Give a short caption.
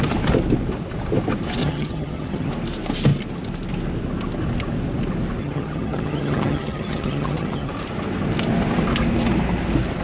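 Small car crawling along a rutted dirt forest track, heard from inside the cabin: a steady low engine-and-tyre rumble with frequent short knocks and rattles as it rolls over bumps and potholes.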